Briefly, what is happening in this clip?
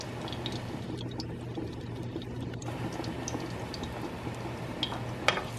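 Canola oil heating in a grill pan, sizzling faintly around a small test piece dropped in to check whether it is hot enough for deep-frying.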